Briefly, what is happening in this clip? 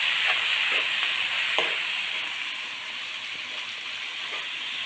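Onions, tomatoes, green chillies and whole spices sizzling steadily in coconut oil in a nonstick wok, with a spatula stirring and now and then clicking against the pan.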